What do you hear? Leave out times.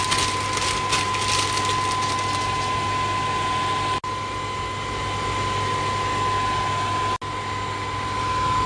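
Steady mechanical drone with a constant high whine, unbroken across several cuts.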